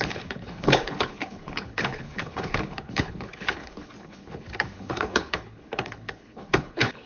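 Scissors snipping at a cardboard doll box's packaging: a quick, irregular run of sharp clicks and snips.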